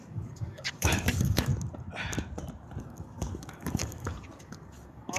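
Irregular knocks and clicks of a phone being picked up and handled close to its microphone, with a short voice sound near the end.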